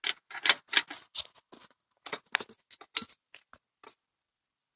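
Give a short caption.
Socket ratchet clicking in quick runs of sharp ticks, with short pauses between runs, as a nut on the clutch pedal bracket is turned.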